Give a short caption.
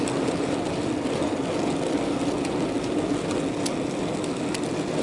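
Model railway goods wagons rolling along the track, heard from on board the moving train: a steady rumble of small metal wheels on rail.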